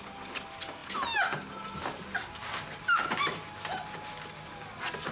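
Young puppies whining and yelping in short cries that drop in pitch, the loudest about a second in and again about three seconds in, with light clicks of claws on a hard floor.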